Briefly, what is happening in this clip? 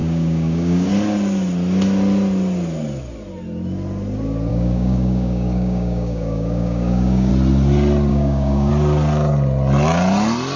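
Engine of an off-road 4x4 revving hard over and over, its pitch climbing and falling, with a few sharp knocks.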